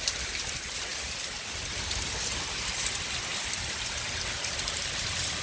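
Light, steady rain falling, with a few sharp drip ticks scattered through it.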